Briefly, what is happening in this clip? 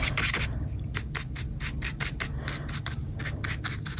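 Paintbrush bristles brushing and dabbing gold acrylic paint onto embossed aluminium metal tape.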